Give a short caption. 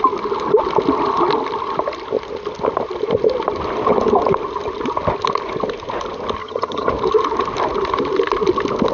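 Underwater sound picked up by a Garmin VIRB action camera held below the surface: a muffled, steady hum with many scattered clicks and pops.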